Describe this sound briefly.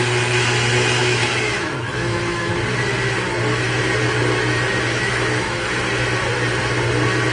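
Countertop blender motor running steadily as it purées a freshly boiled green salsa with serrano chiles.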